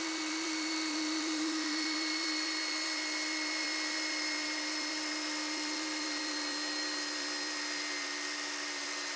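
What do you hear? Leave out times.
DeWalt DCF885 20V MAX brushed impact driver running flat out with no load: a steady motor whine, the hammer mechanism not engaging. Its pitch sags slightly over the run as the RPM drops on the small 1.3 Ah battery.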